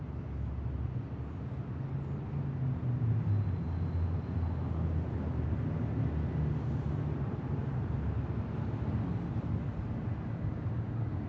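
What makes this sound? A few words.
traffic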